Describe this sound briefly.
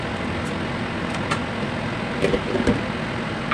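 Steady rushing kitchen background noise.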